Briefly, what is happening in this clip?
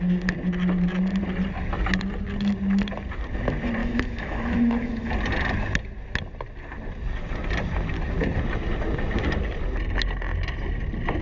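Steady rush of wind on the microphone and water against the hulls of a Hobie Cat 16 catamaran sailing fast, with a deep rumble underneath.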